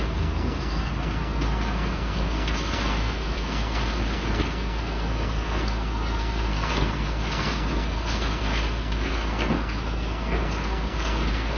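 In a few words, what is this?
excavator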